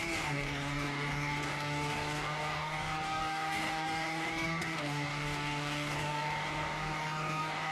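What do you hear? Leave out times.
Classic Yamaha racing motorcycle's engine heard from on board at high revs under racing load, its pitch holding steady for stretches and stepping with each gear change.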